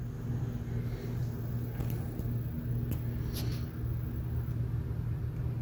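Steady low motor hum, with a few light clicks and knocks over it; it cuts off suddenly near the end.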